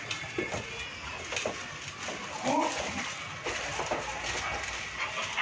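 A short animal cry about two and a half seconds in, over faint scattered clicks and knocks.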